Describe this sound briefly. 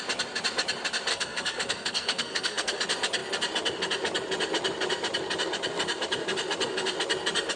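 Live steam mill engine (single-cylinder box bed engine, 3-inch bore by 4-inch stroke, with a flyball governor) running steadily under steam, its exhaust beating in a fast, even rhythm.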